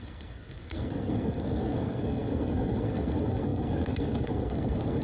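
Air being blown steadily into a small campfire to fan it up, a low gusty rush that stops briefly and starts again about a second in, with sharp crackles and pops from the burning wood, the loudest a single pop as the blowing resumes.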